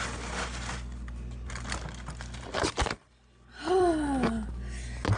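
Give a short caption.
A phone camera being knocked over and falling.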